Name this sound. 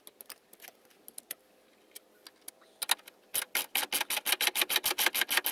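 ratchet wrench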